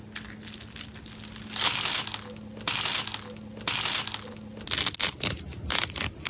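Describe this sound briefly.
Slime squeezed and pressed by hand, giving quick runs of crackling, popping clicks.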